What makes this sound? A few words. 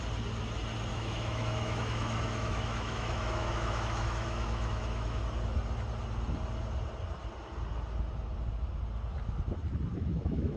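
truck engine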